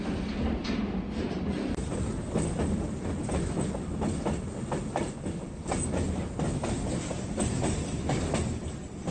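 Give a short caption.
A moving train's railcar wheels on the track.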